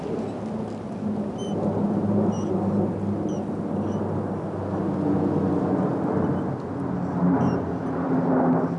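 A steady low rumble that slowly builds in level, with faint short high chirps scattered over it.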